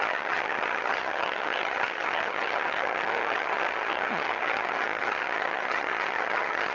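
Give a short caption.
A large audience applauding steadily, a long ovation of many hands clapping without a break.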